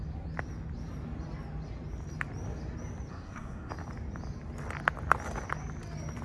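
Small birds chirping repeatedly over a steady low background hum, with a few sharp crunches of footsteps on gravel, most of them about four and a half to five and a half seconds in.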